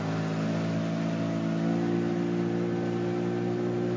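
A boat's outboard motor running steadily under way, its pitch edging up slightly about halfway through.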